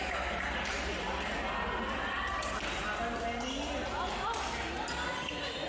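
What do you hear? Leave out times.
Badminton rally in a large sports hall: sharp racket strikes on the shuttlecock come at irregular intervals, mixed with brief squeaks of court shoes, over the chatter of voices in the hall.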